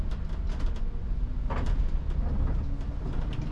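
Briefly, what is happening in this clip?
Iveco Crossway city bus heard from inside its cabin at the front: the engine runs with a steady low drone while the bus drives on wet road.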